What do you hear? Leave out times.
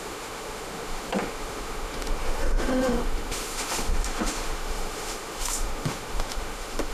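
Honeybees buzzing steadily around an open hive, with scattered clicks, scrapes and knocks of wooden frames being shifted and pushed together with a hive tool.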